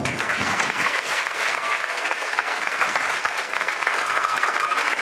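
Audience applauding, a dense steady clatter of many hands clapping that starts as the announcement ends. A brief high single note rises above the clapping about four seconds in.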